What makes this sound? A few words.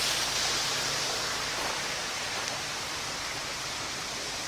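noise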